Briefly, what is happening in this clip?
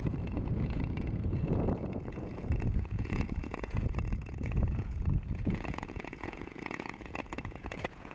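Ice skates scraping and gliding over clear lake ice in repeated strides, over a steady low rumble of wind on the microphone.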